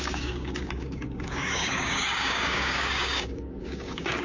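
A sheet of paper rustling and crinkling in the hand, then a steady papery hiss for nearly two seconds from about one and a half seconds in: a freshly sharpened knife edge slicing through the sheet, the usual paper-cutting test of sharpness.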